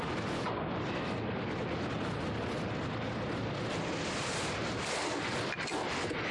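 A steady, even rushing noise with no pitch in it, as loud as the nearby speech and unchanging throughout. One or two faint clicks come about five and a half seconds in.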